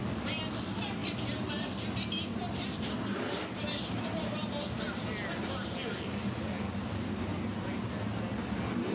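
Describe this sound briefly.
Sprint car engines running at a steady idle, several together, with no revving, under the chatter of nearby spectators.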